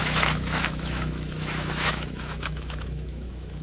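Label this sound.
leaves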